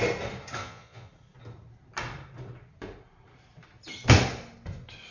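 A few light knocks of handling, then a door banging shut loudly about four seconds in, followed by a smaller knock.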